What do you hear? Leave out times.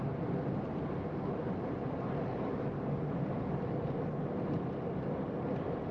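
R32 subway train running through a tunnel: a steady rumble of wheels on rail.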